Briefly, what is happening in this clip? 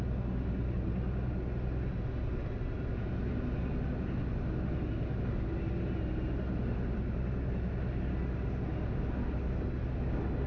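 Unimog U 1400 diesel engine running steadily under load while pushing a front snowplow through snow, with the steady rush of the plowing underneath.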